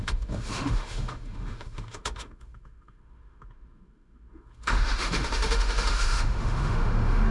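Knocks and rattles for the first couple of seconds, a quieter pause, then a pickup truck's engine catches suddenly about five seconds in and keeps running. The truck's dead battery, flat from sitting, is being jump-started from a portable jump starter.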